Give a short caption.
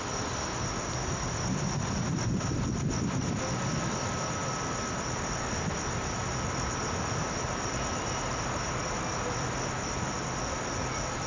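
Crickets chirping in a steady, fast-pulsing high trill, over a faint steady low hum.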